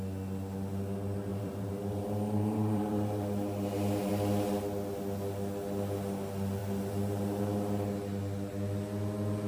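Cabin drone of a DHC-6-400 Twin Otter's two Pratt & Whitney PT6A turboprops and propellers in flight: a steady low hum with several tones above it that waver slightly in pitch. A short hiss rises and falls about four seconds in.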